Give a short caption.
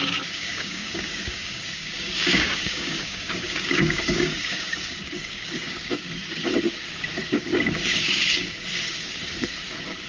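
Water rushing and splashing along the hull of a heeled sailboat under sail, surging irregularly as waves slap against the side.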